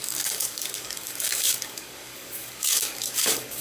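Small plastic zip-top bag crinkling as it is handled and opened, in a few short rustles, the loudest about three seconds in.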